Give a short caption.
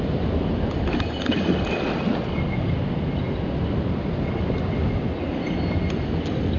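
Mountain stream water rushing over rocks in a steady, loud noise.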